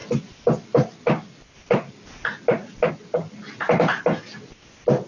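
Dry-erase marker writing on a whiteboard: a string of short, separate marker strokes, two or three a second, at an uneven pace.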